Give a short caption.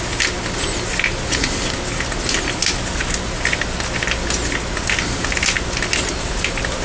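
Small metallic clicks and taps as a T15 Torx screwdriver backs the screw out of a ratchet's swivel joint.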